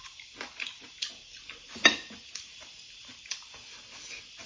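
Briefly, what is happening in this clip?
Close-up eating sounds of black-bean instant noodles.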